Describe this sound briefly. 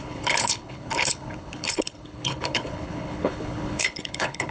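A metal wrench clinking against the nuts and mounting bracket of an industrial sewing machine's clutch motor as the mounting nuts are tightened. It is a run of sharp, irregular metallic clicks.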